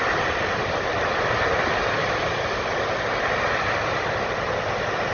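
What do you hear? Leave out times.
Steady rush of water pouring through a dam's open floodgates.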